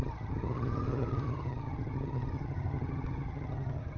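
Suzuki V-Strom motorcycle engine running as the bike rides slowly along a street. The pitch rises slightly and falls back about a second in, then holds steady.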